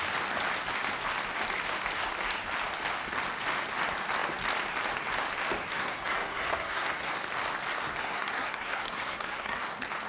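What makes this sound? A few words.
audience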